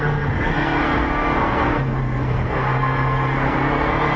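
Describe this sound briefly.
Lancia Delta rally car's engine heard from inside the cabin under hard driving. Its note climbs and drops again and again as it is revved out and shifted or lifted through the corners, over loud road and drivetrain noise.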